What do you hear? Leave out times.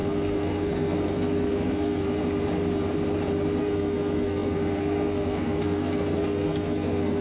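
Front-mounted snowblower and the machine's engine running steadily under load while throwing snow, heard from inside the cab: a continuous even drone with a held steady tone.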